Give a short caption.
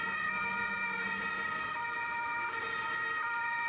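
German emergency-vehicle two-tone sirens (Martinshorn) sounding their alternating high-low notes. More than one siren overlaps out of step.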